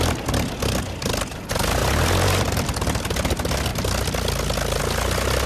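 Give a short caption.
Aircraft engine starting with a few irregular coughs.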